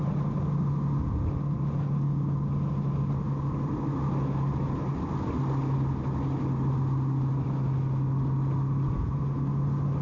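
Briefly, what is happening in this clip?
Motorcycle engine running steadily while riding at cruising speed, with wind and road noise over it.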